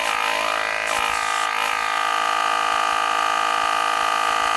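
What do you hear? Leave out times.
Small airbrush compressor motor running with a steady whine.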